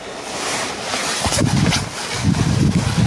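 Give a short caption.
A child climbing into a car's back seat: clothing rustling and rubbing against the seat.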